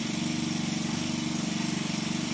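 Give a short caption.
Maytag Model 72D twin-cylinder two-stroke gasoline engine on a 1932 wringer washer being kick-started: it fires at once and dies away.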